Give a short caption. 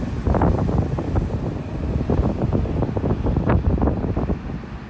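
Diesel passenger train moving through the station: a steady rumble with many irregular clanks and knocks of wheels on the track.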